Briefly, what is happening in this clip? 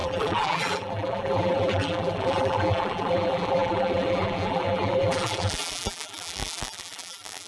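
MIG welding arc on steel plate, crackling and hissing as a corner weld is laid.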